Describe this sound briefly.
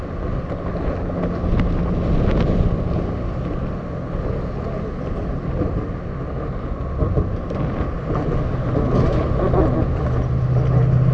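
Steady road traffic passing close by on the bridge roadway, with wind on the microphone.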